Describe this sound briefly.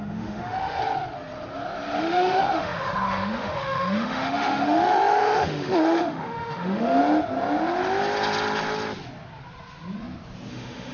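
Whipple-supercharged 6.9-litre LS3 stroker V8 of a Nissan Silvia S15 drift car, revving up and falling back again and again as it drifts, over the noise of the rear tyres skidding and squealing.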